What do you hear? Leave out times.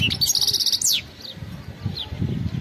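European goldfinch singing.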